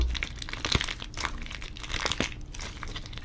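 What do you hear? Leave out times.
Clear slime packed with fish-shaped charms being squeezed and stretched by hand.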